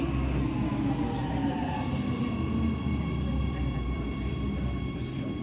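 Metro train slowing into a station, heard from inside the car: its motor whine falls in pitch as it slows, over a steady rumble from the running gear. About two seconds in, a set of higher steady tones takes over.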